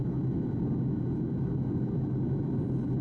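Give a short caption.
Fokker 70 cabin beside its rear-mounted Rolls-Royce Tay turbofan in flight during the descent for landing: a loud, steady low drone and hum with a faint high whine, unchanging.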